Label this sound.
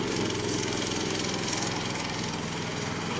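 go-kart engine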